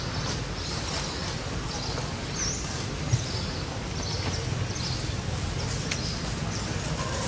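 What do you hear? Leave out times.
Outdoor ambience.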